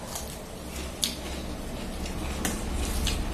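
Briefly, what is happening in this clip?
Eating by hand: a few sharp, wet clicks and smacks from chewing a mouthful of rice and fish and from fingers working rice on a steel plate, over a low steady hum.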